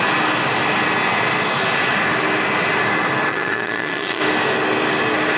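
Airbus A318's Pratt & Whitney PW6000 jet engines running at low taxi power: a steady whine with a few held tones, swelling slightly about four seconds in.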